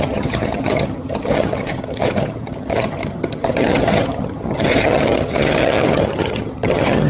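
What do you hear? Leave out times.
Plastic bag crinkling and rustling in irregular bursts as it is handled.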